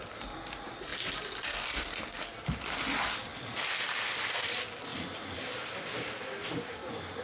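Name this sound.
card pack wrapper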